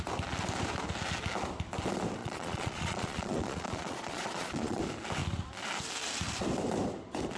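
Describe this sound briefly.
Aerial fireworks going off in a rapid barrage, many bangs and crackles overlapping.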